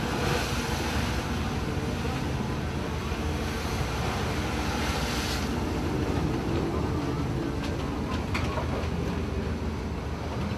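Heavy diesel engine of a loaded tipper truck running steadily as it drives off a ferry barge onto the bank, with wind noise on the microphone.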